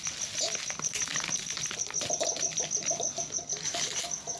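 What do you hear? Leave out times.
Plastic Bournvita pouch crinkling and rustling in the hands as it is handled, in many irregular crackles. A steady, pulsing high-pitched chirring runs underneath.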